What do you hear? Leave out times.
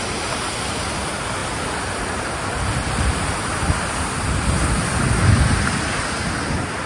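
Steady rushing of a mountain stream cascading over rocks.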